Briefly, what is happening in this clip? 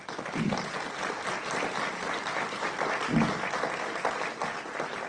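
Lecture audience applauding.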